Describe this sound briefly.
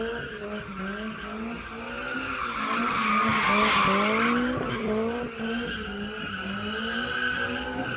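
Drift car sliding in circles.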